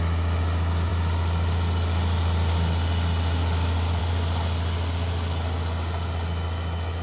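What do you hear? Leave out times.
IHC 956 tractor's six-cylinder diesel engine working steadily under load as it pulls a rotary power harrow and seed drill.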